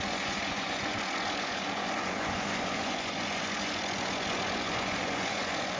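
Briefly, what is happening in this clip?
MD 500-series helicopter hovering close by: steady turbine whine and rotor noise, holding an even level and pitch.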